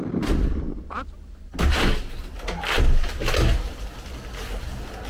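A few heavy thumps and knocks, the loudest two about half a second apart.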